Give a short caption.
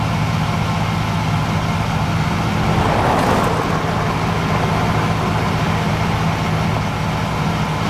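Car engine idling through a Dynomax muffler, a steady low exhaust note.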